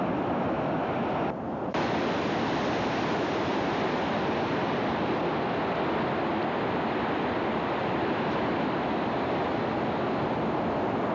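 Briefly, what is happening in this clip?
Ocean surf breaking on a beach, a steady, even rush of noise with wind on the microphone.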